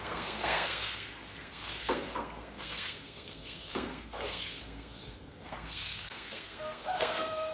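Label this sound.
broom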